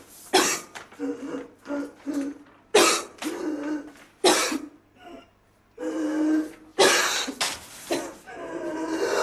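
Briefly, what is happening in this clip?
A person coughing in a long, harsh fit: many short coughs in quick succession.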